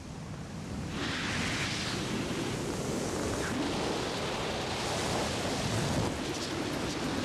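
Wind rushing over a skydiver's camera microphone in a steady noisy rush. It grows louder about a second in and keeps surging and easing.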